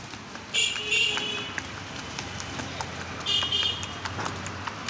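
Busy street noise with a low traffic rumble and scattered clicks and clatter, broken by two short bright ringing bursts, about half a second in and again near three and a half seconds in.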